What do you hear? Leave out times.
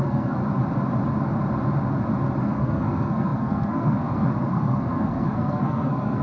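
Steady drone inside a jet airliner's cabin at cruise: engine and airflow noise through the window seat, even and unbroken, with a few faint steady hums in it.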